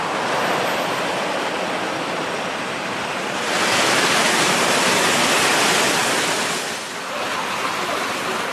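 City street traffic noise, a steady hiss of passing vehicles. It grows louder and brighter for about three seconds from three and a half seconds in as cars pass on the wet road, their tyres hissing on the wet surface.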